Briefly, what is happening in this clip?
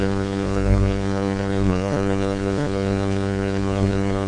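Steady electrical mains hum, a low buzz made of several even tones, with a few faint low thumps.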